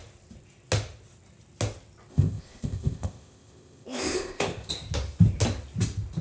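A mini basketball dribbled on a hardwood floor, with single thuds about once a second. About two-thirds of the way through comes a quicker flurry of bounces, footsteps and scuffling as two players fight for the ball.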